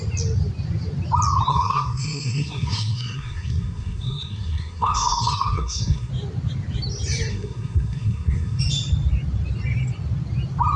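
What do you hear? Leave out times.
Zebra dove (perkutut) cooing.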